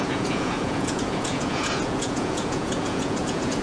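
Thinning shears snipping through a dog's tail hair: a quick, irregular run of faint clicks, several a second, starting about a second in.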